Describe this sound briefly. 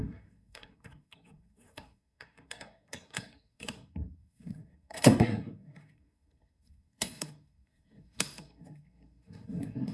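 An antique 16-gauge double-barrel hammer shotgun being worked by hand: its action opened and snapped shut and its metal parts handled, giving an irregular string of metallic clicks with several sharper clacks.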